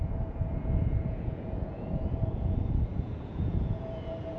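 Airliner engines running: a dense low rumble with a steady whine and high whistling tones that slide up and then down.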